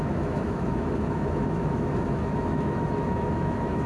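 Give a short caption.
Airbus A320neo turbofan engines and airflow heard from inside the cabin during the climb.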